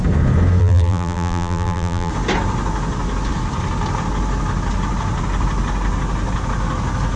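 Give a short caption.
Ford Super Duty pickup's engine running at low speed as the truck rolls down steel loading ramps off a trailer, under a steady low rumble. Scattered sharp clicks and clunks come from the truck on the ramps.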